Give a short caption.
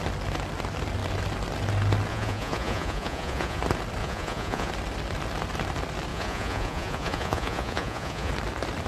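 Steady rain falling, with many separate drops heard striking surfaces.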